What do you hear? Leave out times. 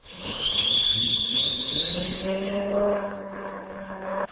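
A man's voice imitating a Nissan GT-R cold start, made with the mouth into a paper-towel tube over a microphone: a stuttering cranking rasp.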